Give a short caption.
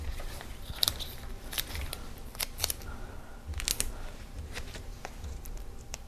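Foam tape squares and cardstock being handled, peeled and pressed together by hand, making scattered sharp clicks and crinkles at irregular moments.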